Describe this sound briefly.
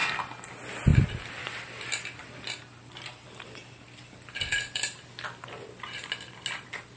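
Toy poodle eating from a plastic bowl: a run of small clicks and crunches as it chews and the food rattles against the bowl.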